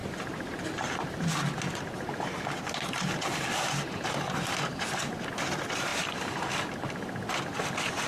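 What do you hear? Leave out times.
Crinkling and rustling from hands pressing and smoothing a raw pie crust into a foil-wrapped baking pan, in irregular bursts.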